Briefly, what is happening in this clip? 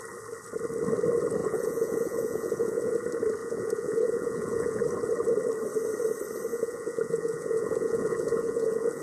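Underwater sound through a camera housing on a scuba dive: a diver breathing through the regulator, with the rush of exhaled bubbles swelling in long loud stretches over a steady hum.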